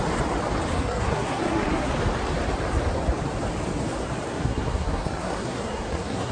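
Fast-flowing stream rushing over rocks: a steady wash of water noise that slowly gets a little quieter.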